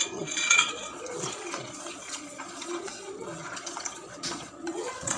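Cornflour slurry pouring and splashing into simmering gravy in a steel pot while a steel ladle stirs it, with a few light clinks of the ladle against the pot.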